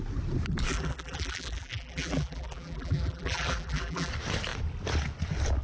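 Branches and leaves brushing and scraping against the camera in several irregular rustling bursts, over a steady low rumble of wind and river water on the microphone.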